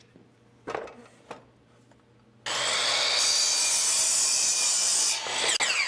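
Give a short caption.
Ryobi miter saw crosscutting a treated pine 2x4.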